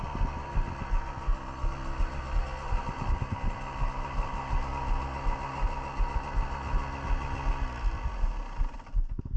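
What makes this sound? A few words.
dirt bike engine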